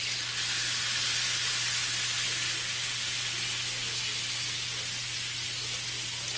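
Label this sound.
frying fish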